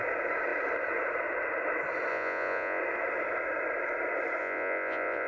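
Steady receiver hiss from a 2-meter SSB transceiver's speaker, cut off above and below the voice range, with several faint steady tones in it, as the radio sits on the 2-meter FT8 frequency.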